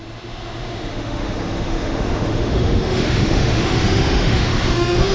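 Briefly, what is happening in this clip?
Racing quadcopter's electric motors and propellers whining, the pitch rising and falling with the throttle.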